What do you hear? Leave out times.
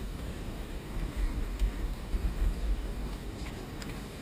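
Low rumbling wind and water noise around a small fishing boat, swelling a couple of times, with a few faint clicks.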